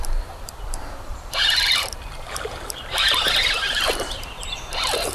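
Shimano Stradic spinning reel being cranked in three short raspy bursts, about one and a half seconds in, in the middle and near the end, while a hooked smallmouth bass is played on the line.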